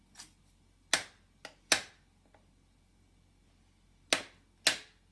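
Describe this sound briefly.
Hammer tapping a flathead screwdriver to drive its blade under the axle lock cap of a stroller wheel so the cap can be pried off. About eight sharp knocks.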